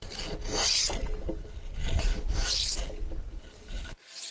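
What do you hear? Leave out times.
A quick run of about eight light taps on a wooden hand plane to set its blade.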